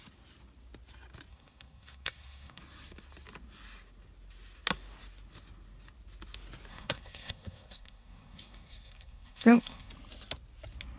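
Stiff cardstock being handled and pressed together by hand: faint rustles and scattered soft clicks and taps, with one sharper click about five seconds in. A brief murmur from a voice comes near the end.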